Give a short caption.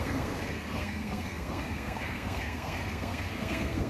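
A TGV 2N2 Euroduplex high-speed train approaching and running through the station at speed.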